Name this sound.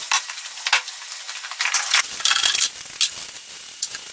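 handling noise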